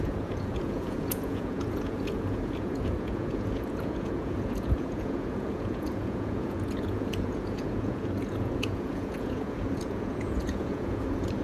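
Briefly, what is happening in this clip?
Close-miked chewing and biting of pan pizza crust, with a few short crunchy clicks scattered through, over a steady low background hum.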